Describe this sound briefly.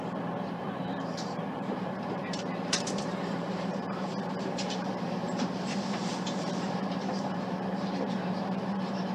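Class 185 diesel multiple unit heard from inside the carriage while under way: its underfloor Cummins diesel engine gives a steady low hum, with running noise and occasional sharp clicks from the wheels and track.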